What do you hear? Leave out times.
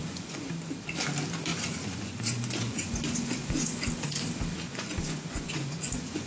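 Close-miked chewing of Burger King french fries: a dense, irregular run of small wet mouth clicks and crackles.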